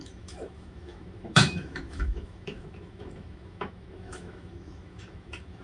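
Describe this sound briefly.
Scattered clicks and clinks of utensils against food containers during a takeout meal, with a couple of short rustling bursts.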